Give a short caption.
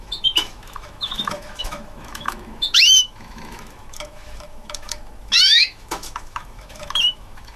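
Caged canaries calling and fluttering.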